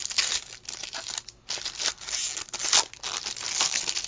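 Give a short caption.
Foil wrapper of a Panini Infinity football card pack being torn open and crinkled by hand.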